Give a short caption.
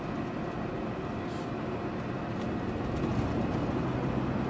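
Steady car road and engine noise heard inside the cabin, with a low hum, while cruising at about 30 mph.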